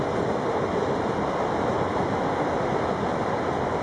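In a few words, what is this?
train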